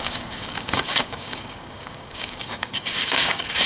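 Paper pages of a handmade junk journal rustling as they are turned by hand. There is a crisp flick about a second in, then a louder run of rustles past the three-second mark.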